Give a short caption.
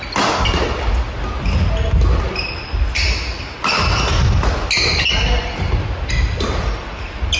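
Badminton doubles rally.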